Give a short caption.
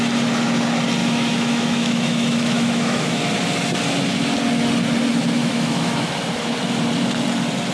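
Disab Tella Disaclean dry vacuum sweeper truck running, a steady droning hum that slowly fades as the truck moves away.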